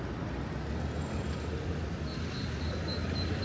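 Street traffic, with a large motor vehicle's engine rumbling steadily close by. A few faint high-pitched notes sound about halfway through.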